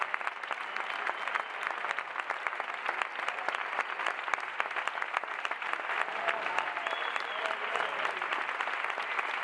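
Audience applauding: dense, steady clapping, with faint voices calling out in the middle of it.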